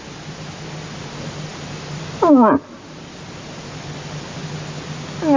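Hunter's moose call voiced through a cone-shaped calling horn: two short calls about three seconds apart, each falling sharply in pitch.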